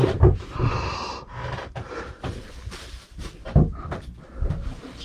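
Handling noise in a small wooden cabin: irregular rustling and light knocks as the camera brushes against a long-haired dachshund's fur and harness while it is carried about.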